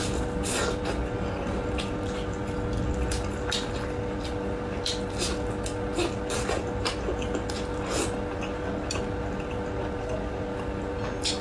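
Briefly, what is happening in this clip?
Close-up wet eating sounds of someone chewing soft, saucy braised meat: scattered sharp clicks and smacks.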